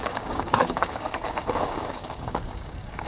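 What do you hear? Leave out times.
Mountain bike rolling fast down a rocky trail: tyres crunching over loose stones and the bike rattling over the bumps in a continuous crackle of clicks and knocks.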